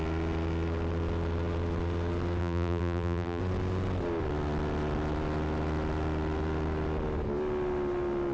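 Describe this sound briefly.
Suzuki Satria FU 150 single-cylinder four-stroke engine heard from the rider's seat under hard acceleration. It is rising in pitch through the revs with sudden drops at the upshifts, and a few brief dips where the throttle is let off and opened again.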